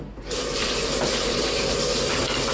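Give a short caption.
A sudden knock.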